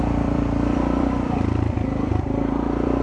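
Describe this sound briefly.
Dirt bike engine running steadily at low trail speed, picked up by a helmet-mounted camera.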